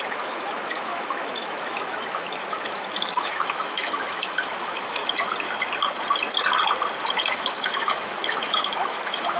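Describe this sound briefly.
Water trickling and dripping steadily, with many small drips and splashes.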